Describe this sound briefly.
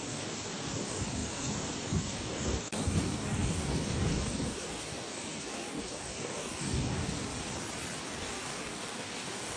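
Steady rushing noise of a river in flood under heavy rain.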